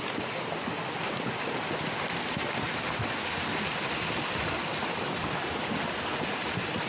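Steady rushing of a mountain stream spilling over a small waterfall into a pool, an even hiss that swells slightly midway.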